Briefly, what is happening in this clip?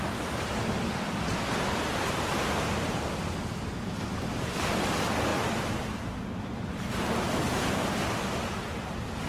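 Lake waves washing in.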